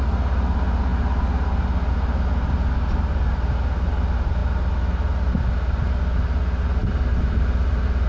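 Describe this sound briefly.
Vehicle engine idling steadily, heard from inside the stopped vehicle's cab as a low rumble.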